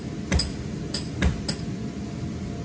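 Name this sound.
hammer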